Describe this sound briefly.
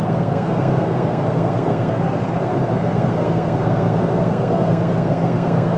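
Steady road and engine noise of a moving car, heard from inside the cabin: an even low rumble with tyre hiss, no changes.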